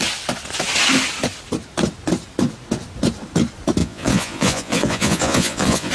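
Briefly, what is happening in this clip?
Hand hoes chopping into hard, dry earth in quick, uneven strokes, two diggers at once.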